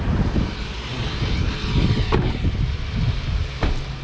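Toyota Fortuner 4x4 driving slowly over rough, grassy ground: a low rumble broken by two sharp knocks, about two seconds in and near the end.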